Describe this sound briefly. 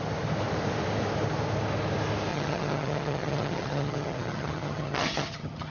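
Combine harvester running steadily while cutting rapeseed, a continuous mechanical drone.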